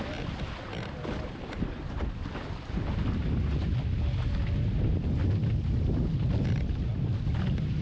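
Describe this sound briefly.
Heavy wind buffeting the microphone, a steady low rumble, with water rushing and splashing along the hull of a Hobie Fox catamaran under sail.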